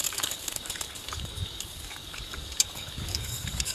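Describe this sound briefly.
Tongue-and-groove pliers clicking and scraping against the brass fittings of an irrigation flow meter as they are tightened to stop a leak, with several sharp metallic clicks.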